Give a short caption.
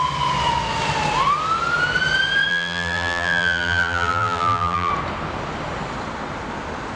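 Fire engine sirens wailing. The first siren rises and falls slowly.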